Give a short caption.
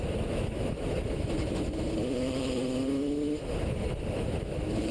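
A Suzuki RM250's single-cylinder two-stroke engine at full ride. Its note climbs sharply, breaks off and climbs again over and over as the bike is run hard through the revs.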